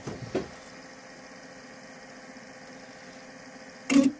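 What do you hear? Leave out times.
Turning tools knocking and clattering as they are handled and laid on a metal wood-lathe bed, over a steady low hum.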